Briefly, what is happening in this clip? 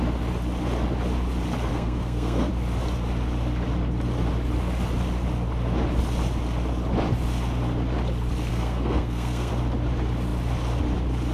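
Varnished wooden motorboat under way at steady speed. Its engine gives a steady low hum beneath wind buffeting the microphone and water rushing along the hull.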